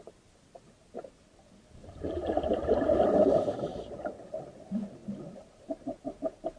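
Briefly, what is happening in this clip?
Scuba diver's regulator exhaling underwater.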